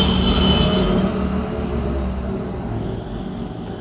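Low background rumble of a passing vehicle, a little louder in the first two seconds or so and then fading.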